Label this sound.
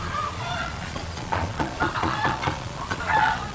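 chicken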